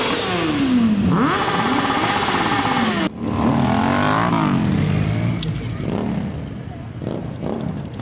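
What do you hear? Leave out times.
Several motorcycle engines revving, their pitch climbing and falling again and again as the throttles are blipped.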